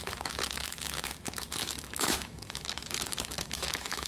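Gift wrapping crinkling and crackling as it is handled and opened, with one louder sharp crackle about two seconds in.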